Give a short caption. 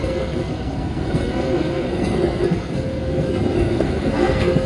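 Train hauled by a diesel locomotive passing close by at a level crossing, its carriages rumbling and rattling steadily over the rails.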